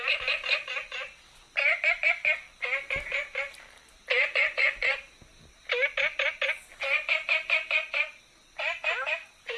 Frogs sound, small Ecological pool
Nantou County, Taiwan, 11 June 2015, 23:07